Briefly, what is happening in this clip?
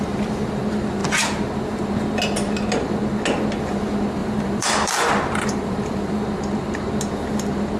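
Brass air-hose fittings clicking and clattering as the hoses are disconnected after a pressure calibration.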